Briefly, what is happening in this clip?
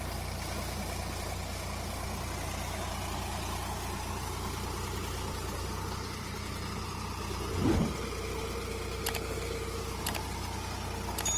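Sonalika Sikandar tractor's diesel engine running steadily.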